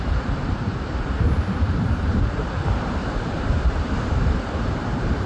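Wind buffeting the microphone, a loud uneven rumble, with the wash of surf breaking on the beach beneath it.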